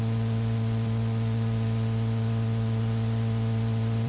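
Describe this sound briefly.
Steady electrical mains hum with a stack of overtones, over faint tape hiss, on an old mono reel-to-reel tape recording.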